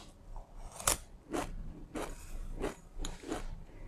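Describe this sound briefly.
Close-up mouth sounds of chewing a mouthful of dry toasted black and hulled white sesame seeds.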